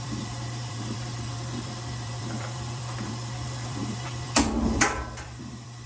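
Grabber/reacher tool pulling a plastic bag down off a high shelf: two sharp knocks about half a second apart, roughly four and a half seconds in, over a steady low hum.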